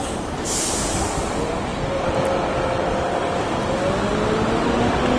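Airbus A330-200 jet airliner on final approach with gear down: a steady jet rumble with a faint wavering hum, growing louder as the aircraft comes closer.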